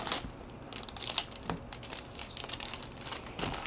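Foil trading-card pack wrapper crinkling as gloved hands handle the pack and slide the cards out, in a run of irregular sharp crackles.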